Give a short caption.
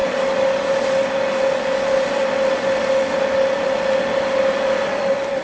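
A wood lathe runs with a steady whine while a hand-held pad rubs against the spinning painted wooden workpiece, making a steady rubbing hiss.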